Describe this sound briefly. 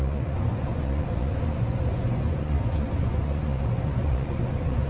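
Steady low mechanical hum with a faint steady higher tone over it, unchanging throughout.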